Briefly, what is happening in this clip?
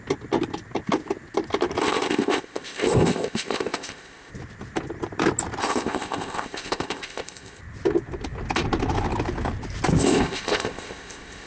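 Irregular light clicks, taps and scrapes of hands working on a metal receiver case, fitting the cover screws with a screwdriver.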